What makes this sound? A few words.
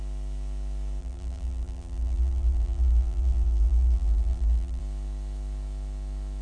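mains hum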